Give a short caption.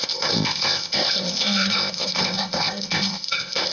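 Whole spices (mustard seeds, fennel, cumin, star anise, cinnamon and dried red chillies) sizzling in hot sesame oil in a steel pot during tempering, with many small pops and clicks.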